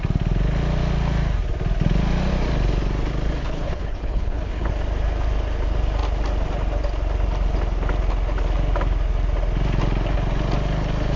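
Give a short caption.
KTM 390 Adventure's single-cylinder engine running under way on a trail.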